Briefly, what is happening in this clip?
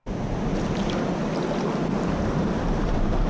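Steady rush of a river running over a shallow rocky riffle, with some low wind noise on the microphone. It starts after a moment of silence.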